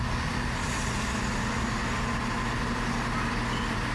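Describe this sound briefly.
Class 170 Turbostar diesel multiple unit's underfloor diesel engines running with a steady low hum as the train pulls slowly into the platform and stops.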